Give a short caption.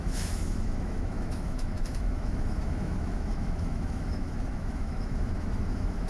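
Bus running on the road: a steady low engine drone with road rumble.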